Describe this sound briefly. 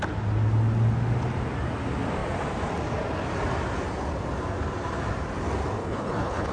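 City street traffic noise: steady road rumble.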